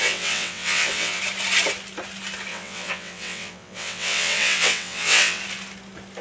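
Thin clear plastic bag crinkling and rustling in irregular bursts as a shipping scale is pulled out of it, dying away near the end.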